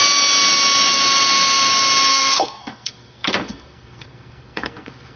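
Power ratchet whining steadily as it spins a 15 mm nut off the top of the strut mount, its pitch sagging slightly, then stopping abruptly about two and a half seconds in. A few light metallic knocks follow as the loose nut is taken off by hand.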